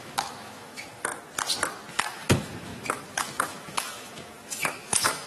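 Table tennis ball being struck back and forth in a rally, a string of sharp, irregular clicks off the bats and the table. A hard, loud crack of a powerful hit comes near the end.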